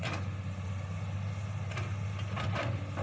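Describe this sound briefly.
Crawler excavator's diesel engine running steadily as it digs earth, with about a dozen short sharp knocks and clanks from the bucket and arm at irregular moments.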